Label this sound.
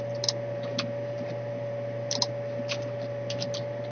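clicks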